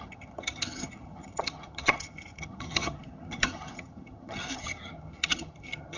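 Flathead screwdriver prying a bicycle fork's crown race off the crown, working around the steerer: irregular small metal clicks and short scrapes, metal on metal.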